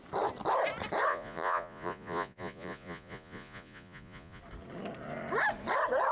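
Doberman barking in quick runs at a helper's rag during early bite training: about four loud barks about a second in, then three or four more, yelpier barks near the end.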